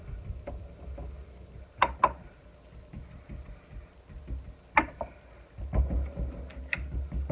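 Silicone spatula spreading and pressing a buttered crumb crust in a glass baking dish, with a few sharp taps and clicks against the glass: one about two seconds in, another just after, and a louder one about five seconds in. Near the end there is a low, soft rumble as the crust is patted down by hand.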